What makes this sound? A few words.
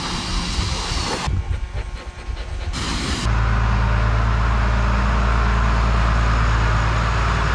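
tractor engine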